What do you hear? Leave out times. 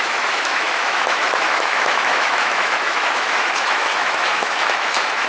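Large audience applauding, the clapping breaking out at once and holding steady.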